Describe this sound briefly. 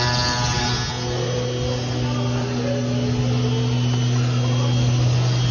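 4-axis CNC router carving a foam block into a car model: the machine hums steadily while the spindle's bit cuts the foam with a rushing noise.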